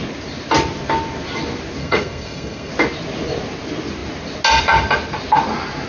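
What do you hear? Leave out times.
A wooden spatula knocking and scraping in a nonstick frying pan and a ceramic plate clinking against the pan.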